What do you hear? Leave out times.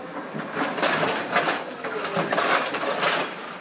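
Scrap metal crunching and clanking as a material handler's orange-peel grab crushes a tipper truck's cab.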